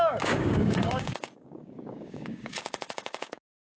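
A shouted "five", then a howitzer fires: a heavy blast with a deep rumble lasting about a second. After a cut, a short burst of rapid automatic fire, roughly a dozen shots in under a second, comes near the end.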